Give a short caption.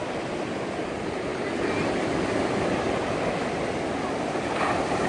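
Small sea waves breaking and washing up a sandy beach.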